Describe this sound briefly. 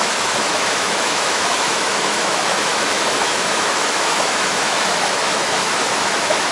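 Small waterfall spilling steadily down a rock face into a pool, an even wash of water noise.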